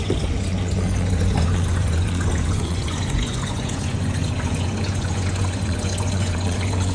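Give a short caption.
Water trickling and splashing steadily in a garden fountain's stone channel and pool, over a steady low hum.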